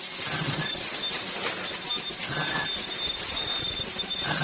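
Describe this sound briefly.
Automatic KN95 mask-making machine running.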